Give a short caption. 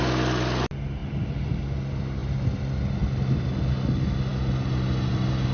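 VST Mitsubishi Shakti VT 224 mini tractor's diesel engine running steadily while it tows a loaded trolley, its speed rising and falling slightly.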